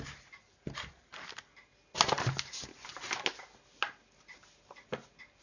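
A wooden spoon scrapes and knocks through stiff, heavy nut dough in a plastic mixing bowl, in separate strokes. About two seconds in, a paper bag crinkles and rustles loudly as it is handled, followed by a few shorter crackles.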